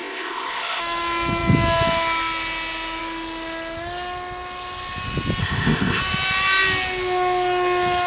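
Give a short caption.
Electric motor and propeller of a small RC foam plane whining steadily.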